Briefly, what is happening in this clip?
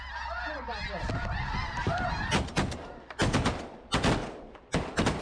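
A large flock of snow geese calling overhead: a dense, continuous clamour of many overlapping honks.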